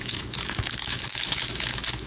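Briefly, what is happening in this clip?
Foil wrapper of a 1992 Pro Set football card pack crinkling and tearing in the hands, a run of irregular crackles.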